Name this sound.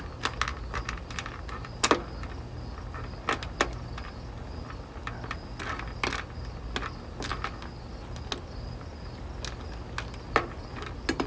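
stir-frying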